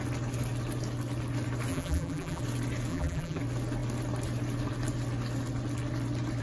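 Chicken roast gravy simmering and bubbling in a frying pan as it is stirred with a wooden spatula, over a steady low hum.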